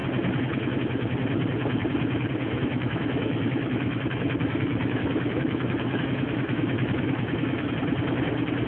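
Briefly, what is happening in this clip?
A small boat's engine running steadily at a constant low hum.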